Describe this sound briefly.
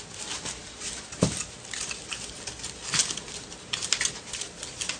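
A small dog's claws scraping and tapping on a tile floor as its legs paddle and stiffen during a seizure. The sound comes as faint clicks and scrapes in clusters, with a quieter stretch in between.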